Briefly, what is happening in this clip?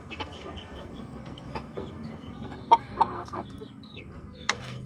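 Young native chickens in a coop making short clucks and peeps.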